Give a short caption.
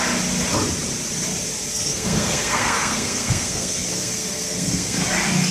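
Automatic plastic-cup thermoforming machine running, a steady mechanical hum with a constant hiss over it amid the noise of an exhibition hall.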